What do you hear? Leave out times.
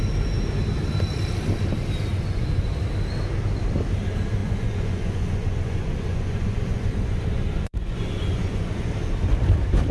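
A moving vehicle.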